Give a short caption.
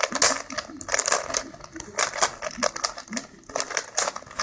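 Plastic Rubik's cube being twisted quickly by hand.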